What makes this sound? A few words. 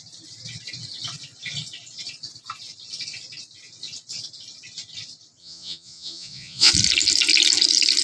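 frying pan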